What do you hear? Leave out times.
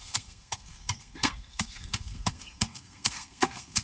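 A thick wooden stick pounding garlic cloves wrapped in a plastic bag on a wooden plank, to crush them.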